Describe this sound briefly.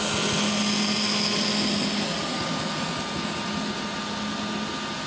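N-scale model freight train running along the track: the locomotive's small electric motor hums steadily over a fine, rapid rattle of the little wheels on the rails.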